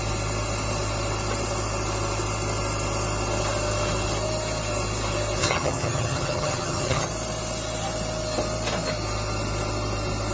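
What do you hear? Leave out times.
JCB backhoe loader's diesel engine running steadily under load while the backhoe arm digs soil and swings to dump it into a tipper truck, with a few faint knocks from the working bucket and arm.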